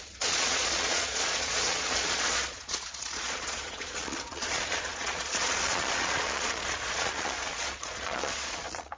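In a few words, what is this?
tissue paper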